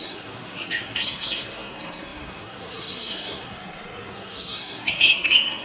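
A small songbird singing short bursts of quick, high chirps, the loudest and longest phrase near the end with a run of repeated notes.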